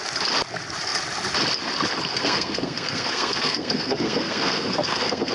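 Water rushing and lapping against the hull of a small sailboat under way, with wind blowing on the microphone.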